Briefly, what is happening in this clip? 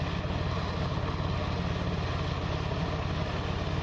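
Sonalika tractor's diesel engine running steadily under load, driving a PTO-operated high-head water pump, with water rushing out of the discharge in a powerful jet.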